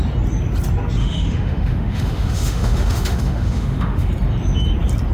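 Steady low rumble of nearby road traffic, with scattered light clicks and a few short bird chirps.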